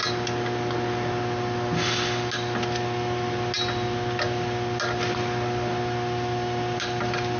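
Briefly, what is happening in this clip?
Torque wrench ratcheting and clicking in short bursts, over and over, as the clutch pressure-plate bolts are brought to their final torque of 30 lb-ft, with a steady hum underneath.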